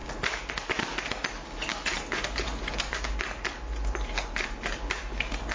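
A deck of tarot cards being shuffled by hand, the cards clicking against each other in quick, irregular taps, several a second.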